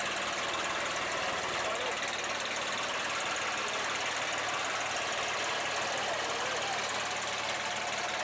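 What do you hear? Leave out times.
Modified Swaraj 855 tractor's diesel engine running.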